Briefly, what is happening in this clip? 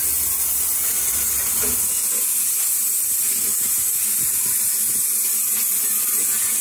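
Double Fairlie steam locomotive James Spooner standing with steam hissing steadily.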